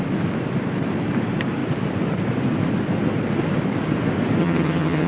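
Steady low rushing of water: an underwater reef ambience, with a faint click about one and a half seconds in.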